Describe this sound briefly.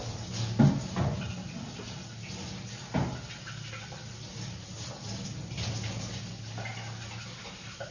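Tap water running into a stainless-steel sink as a plastic cup is rinsed, with a few sharp knocks of plastic against the sink.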